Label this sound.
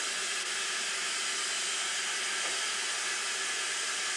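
steam locomotive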